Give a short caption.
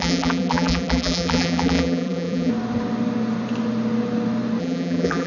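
Typing on a computer keyboard.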